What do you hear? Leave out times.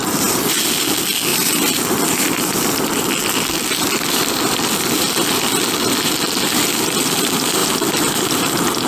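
Nürnberger Rostbratwürstchen sizzling and crackling in hot fat in a small pan over a gas cartridge stove.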